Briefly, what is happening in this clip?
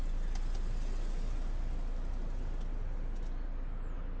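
A Mercedes-Benz car's engine over a steady street hum.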